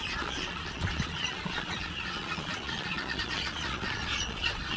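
A large flock of young guinea fowl keets peeping, with many short high chirps overlapping into a continuous chatter. A low steady hum runs underneath.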